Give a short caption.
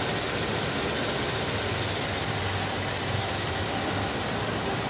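Holden Commodore 3.6-litre V6 engine idling steadily, heard from the open engine bay.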